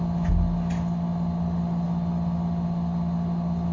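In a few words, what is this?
machine hum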